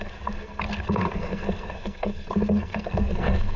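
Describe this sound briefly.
Folding kayak being paddled on open water.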